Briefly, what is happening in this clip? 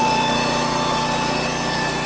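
Band sawmill running a cut through a kiln-dried white oak board, its engine and blade steady with a high whine.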